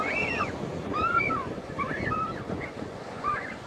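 Surf breaking and washing up the sand, with children's high-pitched squeals and shrieks over it again and again, thinning out near the end.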